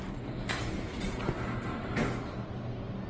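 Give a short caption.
Elevator car travelling down one floor, giving a steady low hum and rumble.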